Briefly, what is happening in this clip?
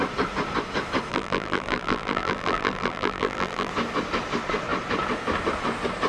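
Steam locomotive working hard with a train of coaches, its exhaust beating rapidly and evenly.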